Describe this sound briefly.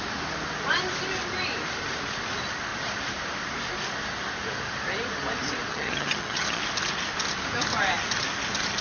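Low background chatter of people talking over an even hum of terminal room noise.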